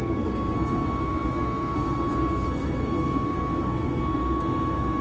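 Cabin noise of a Boeing 737 MAX 8 in flight, heard beside its CFM LEAP-1B turbofan engine: a steady low drone with a steady high-pitched tone on top.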